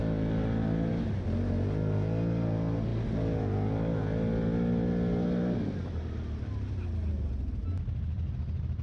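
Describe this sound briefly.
ATV engine running steadily.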